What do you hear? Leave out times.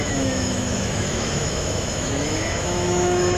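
Distant E-flite Night VisionAire RC plane's electric motor and propeller running in flight as a steady pitched drone.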